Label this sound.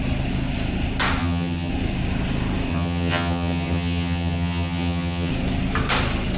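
control box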